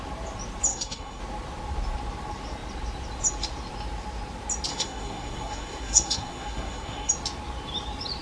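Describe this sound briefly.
Young black redstarts calling: scattered sharp, very high ticks.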